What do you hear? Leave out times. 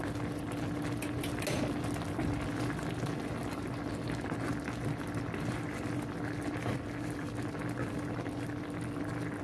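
Creamy coconut sauce with mussels simmering and bubbling in a skillet, with scattered small pops and clicks and a steady hum underneath.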